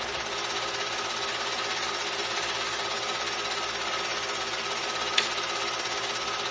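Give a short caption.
Home-movie film projector running with a steady, even mechanical clatter as the film feeds through.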